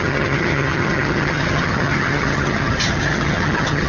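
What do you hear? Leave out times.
Steady engine and road noise heard from inside the cab of a slowly driving vehicle.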